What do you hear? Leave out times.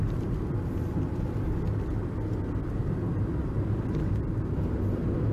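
Steady engine and road noise of a car heard from inside the cabin while driving: an even low rumble with a few faint ticks.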